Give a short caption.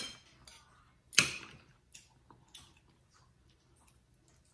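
Metal spoon and fork clinking and scraping against a ceramic plate in scattered sharp clicks, with quiet chewing between them.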